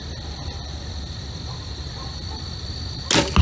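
Compound bow being shot: a quiet hold at full draw, then the sharp snap of the string's release about three seconds in. A second, smaller crack follows about a quarter second later, the arrow striking the target.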